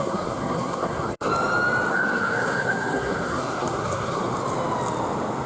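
Emergency vehicle siren giving one slow wail, rising in pitch and then falling away, over a steady rushing noise. The sound drops out for an instant just before the wail begins.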